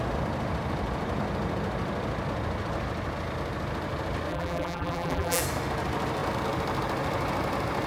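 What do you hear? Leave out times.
DAF CF440 tractor unit's PACCAR 440 bhp Euro 6 diesel engine idling with a steady low rumble.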